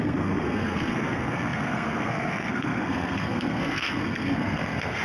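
Steady rush of moving floodwater, with small splashes and ticks scattered through it, the loudest about four seconds in.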